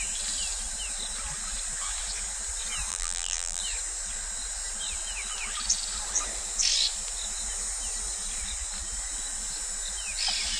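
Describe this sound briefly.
African bush ambience: small birds chirping in short falling notes, scattered throughout, over a steady high-pitched insect drone and a faint low electrical hum.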